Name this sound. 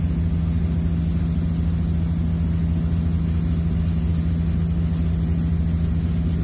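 ferry engine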